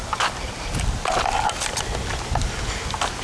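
Footsteps of a person walking outdoors, with irregular knocks and bumps from a handheld camera being carried.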